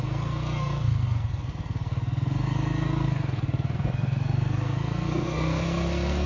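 Motorcycle engine running steadily while the bike rides along, its low hum wavering slightly in pitch, with a brief knock about four seconds in.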